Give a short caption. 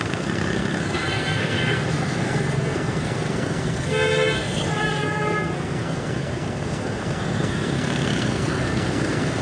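City street traffic: a steady engine and road rumble, with vehicle horns giving several short honks, one of them a quick double toot.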